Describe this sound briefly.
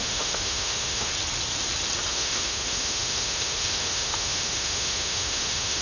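Diced food sizzling on a hot skottle griddle: a steady frying hiss.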